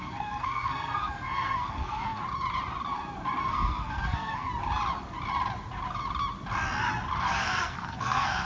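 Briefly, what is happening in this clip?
A large flock of common cranes calling as they fly over in formation: many overlapping trumpeting calls at once, a continuous chorus, with a faint low rumble underneath.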